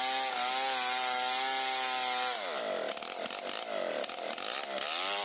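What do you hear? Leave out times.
Stihl MS 382 two-stroke chainsaw ripping a log lengthwise with an Oregon crosscut chain filed into a ripping chain. The engine runs at high revs.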